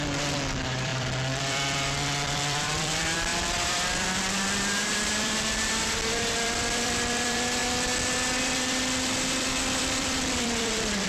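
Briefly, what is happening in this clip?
Parilla 125cc two-stroke kart engine at speed, heard from the seat. Its note climbs on the straights and drops off into the corners several times.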